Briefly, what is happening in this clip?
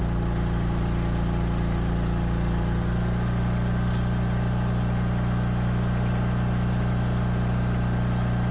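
Small engine, the generator powering the boat's LED flood lights, running steadily with an even hum.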